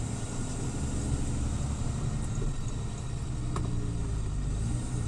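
Loaded 22-wheel trailer truck's diesel engine running steadily at low speed as the truck creeps onto a weighbridge, heard from inside the cab.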